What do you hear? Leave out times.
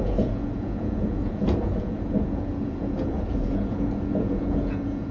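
Electric train running at speed, heard from the front cab.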